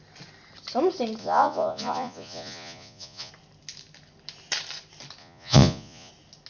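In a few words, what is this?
child laughter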